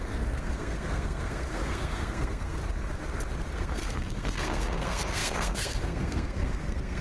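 Wind buffeting the microphone of a camera on a moving velomobile, a steady low rumble, with a few brief scraping noises around five seconds in.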